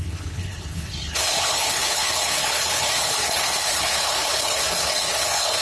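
Makita cordless impact driver driving a long screw into a wooden block: the motor spins it in at first, then about a second and a half in the hammer mechanism kicks in with a loud, steady rattle as the screw bites deeper into the wood.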